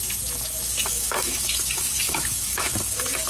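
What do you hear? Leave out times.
A steady high hiss, with a fork and spoon clicking and scraping against a plastic tub as raw fish, onion and chili are mixed by hand.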